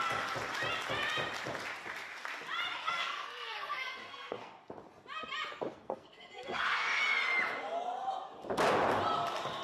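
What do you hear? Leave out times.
Professional wrestling in the ring: women wrestlers shouting and yelling over repeated thuds of bodies hitting the ring mat.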